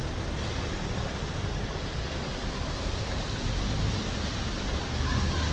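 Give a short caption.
A steady rushing wash of water and wind noise over a flooded street.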